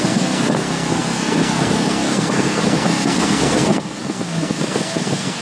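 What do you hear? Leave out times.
Outboard motor running steadily under a dense crackle of wind buffeting the microphone.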